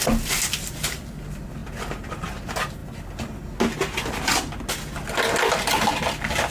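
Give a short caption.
Cardboard hobby boxes being handled on a table: slid off a stack, shuffled and set down.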